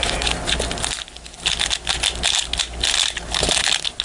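Plastic clicking and clacking of a freshly lubed Valk 3 3x3 speedcube as its layers are turned by hand: a quick, irregular run of sharp clicks, with a short lull a little after a second in.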